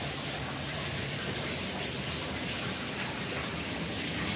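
Steady rushing hiss, even and unbroken, strongest in the high range, with no distinct knocks or clicks.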